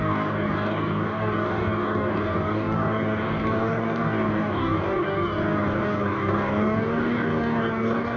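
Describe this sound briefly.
DJI Phantom quadcopter's four electric motors and propellers whirring steadily, heard up close from a GoPro mounted on the drone.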